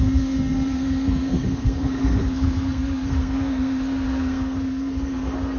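A woman humming one long, steady note with her mouth closed, with wind rumbling on the microphone.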